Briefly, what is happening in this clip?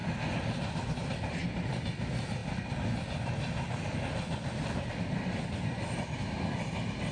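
Express train coaches passing close by at high speed: a steady loud rumble of wheels on rail with clickety-clack over the rail joints.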